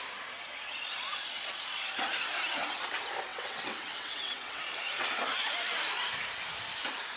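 Electric 4WD short-course RC trucks racing on a dirt track: motor whine rising and falling with the throttle over the hiss of tyres on dirt, with a few short knocks.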